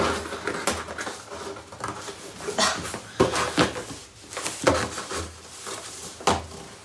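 Fingers scratching and picking at the packing tape of a large cardboard box, with irregular scrapes, rustles and light knocks as the box is handled and pulled at by hand.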